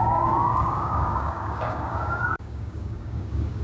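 A wailing siren, its pitch sweeping slowly upward for about two and a half seconds before it cuts off abruptly, leaving faint room tone.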